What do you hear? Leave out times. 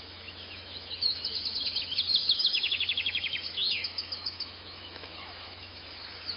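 Songbirds chirping and trilling over a steady low hum for most of the clip.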